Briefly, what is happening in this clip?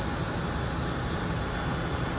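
Steady drone of aircraft engines heard from inside the cabin: a loud low hum under an even rushing noise, with a faint higher whine.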